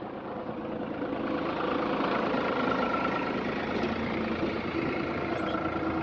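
New Holland TD65S tractor's diesel engine running steadily, getting louder over the first few seconds.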